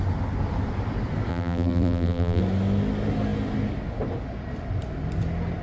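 Steady street noise of road traffic, with a faint low hum of engines running underneath.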